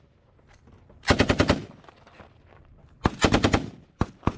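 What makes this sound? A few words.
machine gun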